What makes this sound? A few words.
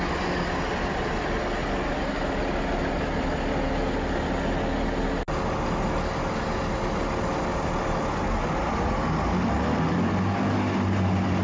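diesel train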